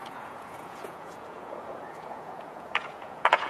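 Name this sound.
voice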